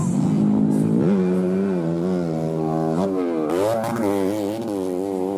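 A modified underbone racing motorcycle's engine revving hard on a dirt track, its pitch climbing about a second in, holding, then climbing again, with a brief dip near four seconds before it rises once more as the rider works the throttle.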